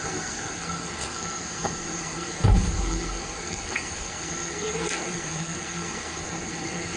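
A log dropped from the shoulder onto the ground, landing with one heavy thud just under three seconds in, over a steady high drone of insects.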